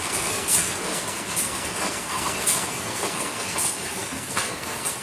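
Bus cab interior while driving: steady engine and road noise, with repeated knocks and rattles from the bodywork.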